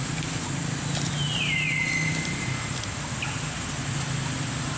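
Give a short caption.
Outdoor ambience.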